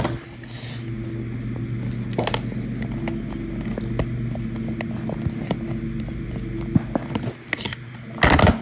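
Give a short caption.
Plastic toy teeth model and braces chain handled on a plastic tray.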